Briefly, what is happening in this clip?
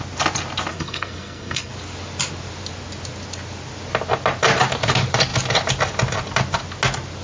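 Small screws being set and driven into a laptop's plastic base panel with a small Phillips screwdriver.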